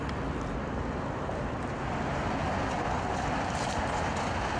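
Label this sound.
traffic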